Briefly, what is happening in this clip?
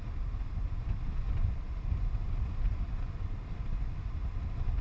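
Kawasaki W800's air-cooled parallel-twin engine running steadily while cruising on the open road, mixed with wind rushing over a chest-mounted action camera's microphone.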